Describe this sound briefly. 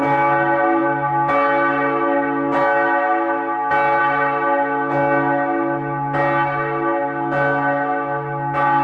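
A large swinging church bell from a seven-bell peal.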